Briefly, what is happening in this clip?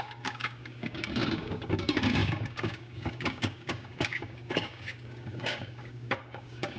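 Clicks and knocks of an Instant Pot being handled as its stainless lid is put on and turned shut, with a noisier clatter early on, over a steady low hum.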